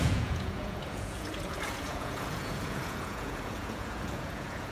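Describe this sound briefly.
Automatic multi-nozzle piston filling machine running with a steady mechanical hum. Sharp hisses and clunks from its pneumatic cylinders and valves come in groups.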